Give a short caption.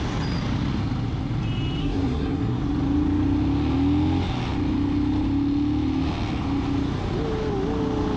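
Motor vehicle noise on a city ride: a steady engine and road rumble with a hiss of wind or traffic.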